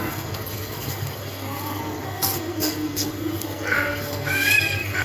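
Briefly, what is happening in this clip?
A spoon stirring gram-flour batter in a bowl.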